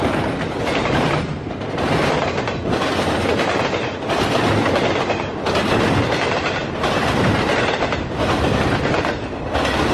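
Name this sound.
freight train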